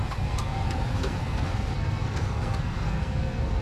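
A steady low engine-like rumble with a faint constant hum over it, and a few light clicks and clatters scattered through it.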